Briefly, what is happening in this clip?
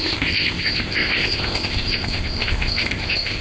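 Campfire crackling with scattered pops, over a low steady rumble.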